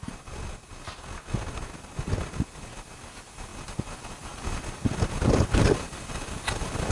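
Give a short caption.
Pastel stick dabbed and stroked onto paper on an easel board.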